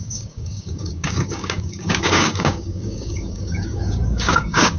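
Hands bundling wires with plastic cable ties: scattered rustles and light clicks at an uneven pace.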